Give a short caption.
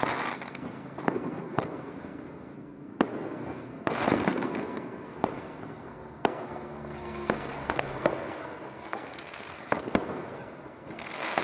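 Fireworks and firecrackers going off: scattered sharp bangs and pops.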